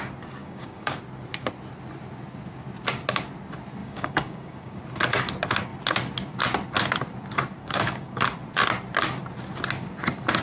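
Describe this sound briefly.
Small scissors snipping through a plastic-foil cookie-mix pouch.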